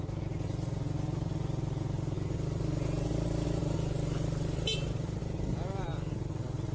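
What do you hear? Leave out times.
Motorcycle engine running steadily while riding along a rough dirt road.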